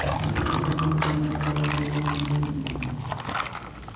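A plastic straw is jabbed through the sealed film lid of a bubble-tea cup with a single sharp pop about a second in, followed by sipping through the straw. A steady low hum is held for a couple of seconds underneath.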